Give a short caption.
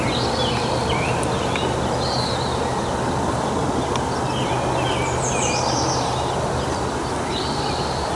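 Small birds chirping in short, scattered calls throughout, over a steady background hum.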